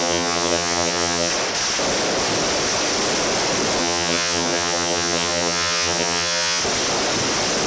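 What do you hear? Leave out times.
Strings of firecrackers in a hand-lit mascletà going off in a dense, unbroken rattle of bangs that merges into a loud, steady noise.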